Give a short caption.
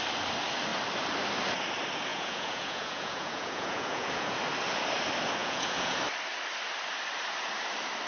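Sea surf washing onto a sandy beach, with strong wind buffeting the microphone.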